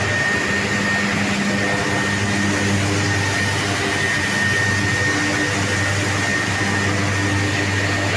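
Sugar mill machinery running: a steady industrial noise with a low hum and a thin, steady high-pitched whine. The low hum grows stronger about two and a half seconds in.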